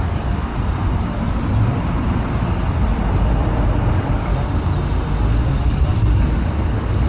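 Steady vehicle noise: a continuous low rumble with a hiss over it and no distinct events.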